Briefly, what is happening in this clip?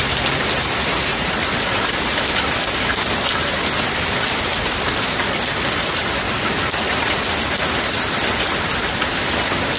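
Steady rain falling, a constant even hiss with many small drops ticking on nearby surfaces.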